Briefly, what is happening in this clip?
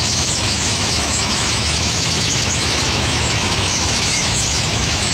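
A large flock of birds perched in conifer treetops, calling all at once in a dense, unbroken chatter of many short high calls.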